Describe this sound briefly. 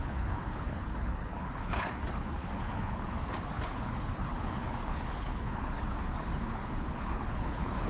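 Downtown street traffic: a steady rumble of cars and buses.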